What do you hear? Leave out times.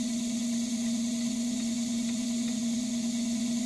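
Log band saw ripping a large log lengthwise, with a steady hum under the high hiss of the blade cutting through the wood, at an even level.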